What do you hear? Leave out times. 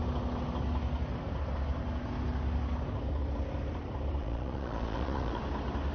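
A truck's diesel engine idling steadily: a constant low rumble with a steady hum, heard from inside the cab.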